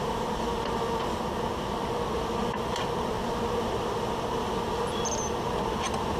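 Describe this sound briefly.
Honeybees buzzing in a steady hum around a hive, with a few sharp knocks.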